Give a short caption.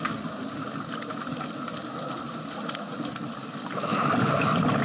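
Scuba diver's regulator breathing heard underwater.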